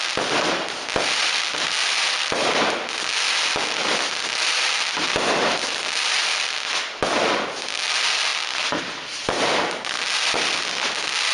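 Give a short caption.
Pyro-Art PMF modular fireworks battery (Fusion) firing shot after shot in a rapid, continuous run of launches and bursts.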